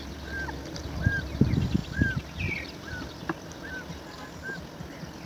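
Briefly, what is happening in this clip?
Roller nestlings calling in the nest cavity.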